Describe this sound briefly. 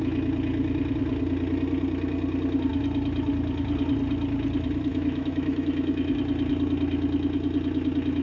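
An engine running steadily at a constant speed, with no change in pitch or level.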